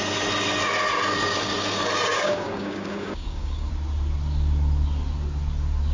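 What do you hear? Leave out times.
A drill boring a large Forstner bit into a timber table leg: a dense, grinding cut over a steady motor whine.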